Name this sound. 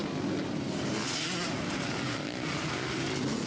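dirt bike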